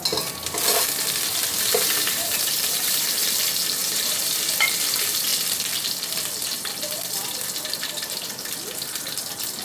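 Fenugreek seeds sizzling and crackling in hot oil in an electric rice cooker's inner pot, as the spices are tempered. The sizzle swells about half a second in, then holds steady and eases slightly toward the end.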